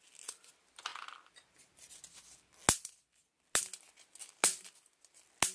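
Sooksookkang craft sticks snapped by hand into small pieces: about five sharp snaps, roughly a second apart, with a soft crinkly rustle about half a second in.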